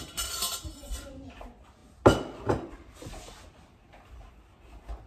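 A metal spoon scraping and clinking against the inside of a stainless steel pot as boiled elderberries are scooped out. One loud metal clank comes a little over two seconds in as the pot is set down, followed by a quieter rustle of cheesecloth being gathered.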